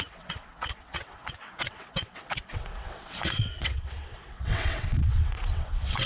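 The 1055 carbon steel head of a Cold Steel pole axe striking at ground level: a quick run of light, sharp knocks, then two heavy strikes, one about halfway through and one near the end, each followed by a brief metallic ring.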